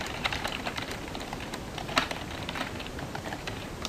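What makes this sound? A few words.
keyboard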